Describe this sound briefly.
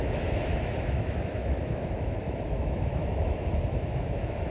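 Steady wind noise buffeting the microphone over the wash of ocean surf breaking on the beach.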